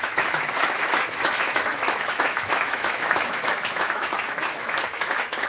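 Audience applauding, beginning a moment after the start and thinning out near the end.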